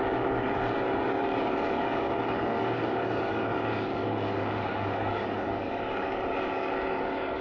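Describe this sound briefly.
Offshore racing powerboat's engines passing by.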